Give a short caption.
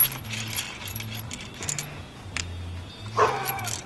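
Light metallic clicks and clinks of a bolt and a steel upper control arm with rod ends being handled, over a low steady hum.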